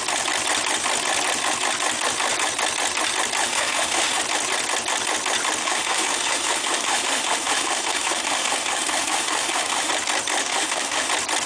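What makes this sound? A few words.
sewing machine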